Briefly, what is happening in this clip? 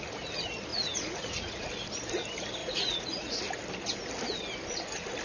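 A shallow river running over stones, a steady rush of water.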